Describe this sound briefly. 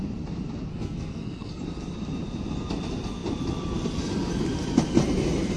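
Two coupled NAT (Z 50000 Francilien) electric multiple units passing at close range. The wheels click over rail joints above a low rumble, with a few high whines falling in pitch.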